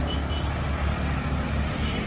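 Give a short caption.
Busy road traffic passing close by: the engines of trucks, motorcycles and auto-rickshaws going past, with horn toots now and then.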